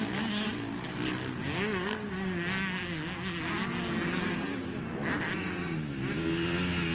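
Motocross bike engines racing, the pitch rising and falling over and over as the throttle opens and closes through the gears. The sound dips out for a moment near the end.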